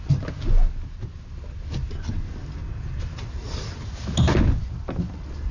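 Doors of a 2014 Ford F-250 Super Duty pickup being handled: a few light knocks and a dull thump early, a loud clunk of the door and latch about four and a half seconds in, and a sharp latch click just before the end.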